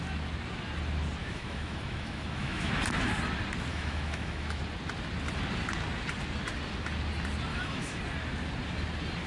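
Steady ballpark crowd murmur, with one sharp pop about three seconds in as an 88 mph pitch smacks into the catcher's mitt for a strike.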